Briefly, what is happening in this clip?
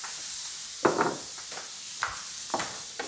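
Salmon skewers in a soy glaze sizzling in a hot pan with a steady soft hiss, over a run of sharp knocks and clunks as a refrigerator door is opened and things are moved about.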